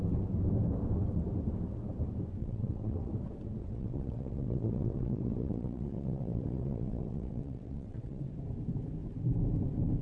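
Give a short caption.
Thunderstorm.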